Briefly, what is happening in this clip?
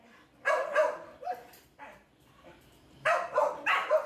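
Dogs barking in quick runs of two to four barks with short pauses between. This is territorial barking at an intruding palm civet.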